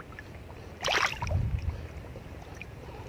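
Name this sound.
fish splashing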